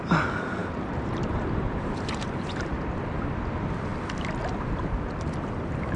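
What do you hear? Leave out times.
Steady wash of sea water and wind noise.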